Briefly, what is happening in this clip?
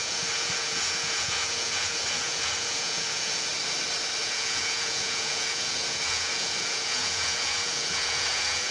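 Vacuum cleaner running steadily with a constant whine.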